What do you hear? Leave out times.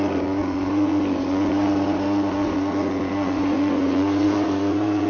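Desert Aircraft DA-50, a 50cc single-cylinder two-stroke petrol engine, and its propeller on an RC aerobatic plane, running at steady high throttle while the plane hangs nose-up in a hover.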